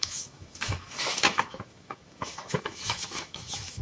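Sheet of coloured paper rustling and crinkling in the hands as it is folded in half on a table: faint, scattered rustles.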